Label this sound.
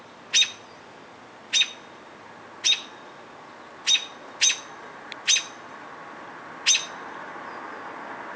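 robin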